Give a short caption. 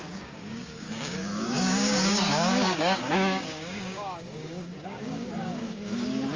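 Several 65 cc two-stroke motocross bikes racing, their engines revving up and dropping back over and over in rising and falling whines.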